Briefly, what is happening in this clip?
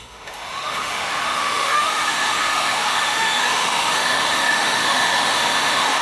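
A few knocks.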